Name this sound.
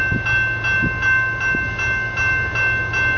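crossing bell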